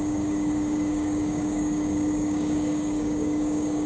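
A steady hum and hiss of room tone, with no other sound.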